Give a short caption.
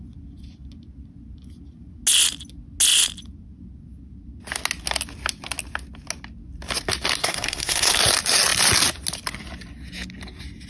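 Crinkly wrapping and blind-bag packaging being torn open and crumpled by hand, in uneven bursts of crinkling.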